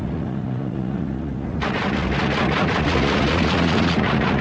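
Piston aircraft engines drone steadily. About two seconds in, a dense, rapid clatter of anti-aircraft gunfire breaks out over them and keeps going.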